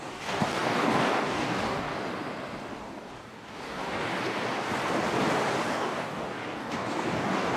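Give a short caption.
Surf washing up a beach.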